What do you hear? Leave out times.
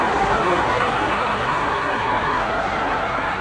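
Dense rush-hour traffic on a multi-lane expressway: a steady, even noise of tyres and engines with the low hum of individual vehicles drifting through.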